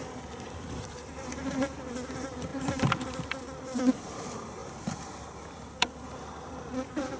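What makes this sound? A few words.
insect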